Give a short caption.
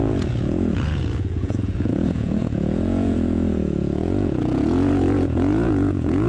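Enduro dirt-bike engine revving up and down over and over.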